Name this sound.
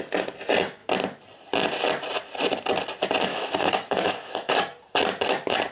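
radio static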